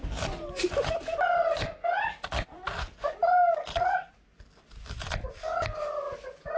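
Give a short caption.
Kitchen knife slicing and dicing an onion on a wooden chopping board: repeated sharp knocks of the blade on the board. Over it, a high-pitched wavering voice makes drawn-out, bending calls, and this is the loudest sound.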